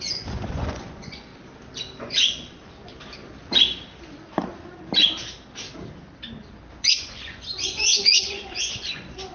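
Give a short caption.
Lovebirds calling.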